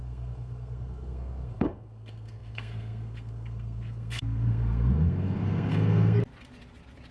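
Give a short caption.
A low mechanical rumble with a steady hum.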